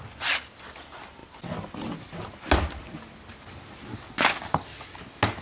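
A scattered series of short, sharp knocks and taps, about seven in all, the loudest a little past the middle.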